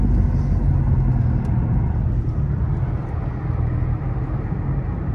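A car's engine running with tyre and road noise heard from inside the cabin while driving. The engine note drops lower about one and a half seconds in.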